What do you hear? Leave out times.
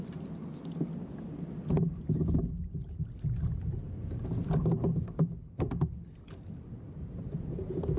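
Wind and water on a fishing kayak.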